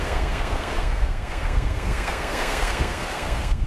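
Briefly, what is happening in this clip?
Surf breaking and washing up a sandy beach.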